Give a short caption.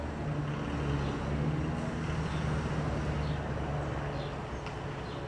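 Two propeller-driven aerobatic planes flying overhead in formation, their piston engines droning steadily.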